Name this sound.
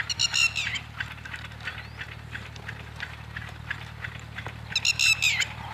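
animal call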